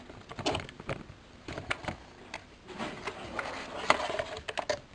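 Cardboard box and paper inserts being handled: irregular rustling, scraping and light taps as a hand rummages inside the box.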